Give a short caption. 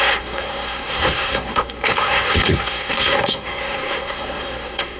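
Gloved hands handling a plastic sink drain hose and things around it under a kitchen sink.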